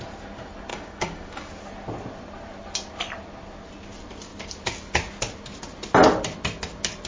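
Hands knocking the air out of oiled, sticky pide dough in a bowl: faint scattered slaps and clicks, with one sharp, louder knock about five and a half seconds in.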